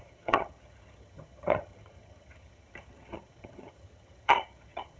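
Kitchen containers being handled: a string of separate knocks and clatters, the loudest about half a second in, just before two seconds and about four and a half seconds in, as a plastic tub's lid is taken off.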